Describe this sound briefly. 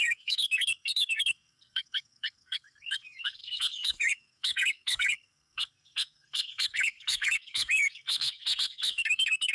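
Sooty-headed bulbuls chattering and calling in rapid, noisy bursts with short pauses between them: agitated calls of the kind played as a trapping lure to draw in rival bulbuls. A faint steady high tone runs behind the birds.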